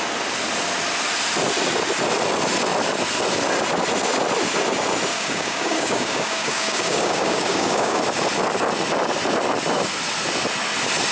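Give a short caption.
Jet airliner engines running on the airport apron: a steady, even rush of engine noise with faint whining tones and no distinct events.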